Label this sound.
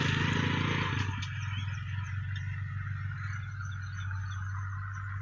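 engine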